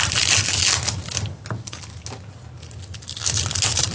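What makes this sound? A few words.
card pack wrapper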